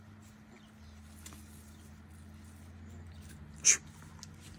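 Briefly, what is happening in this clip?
Two puppies play-fighting, an Alabai puppy mouthing a tiny Great Dane puppy: soft scattered mouthing and scuffling clicks.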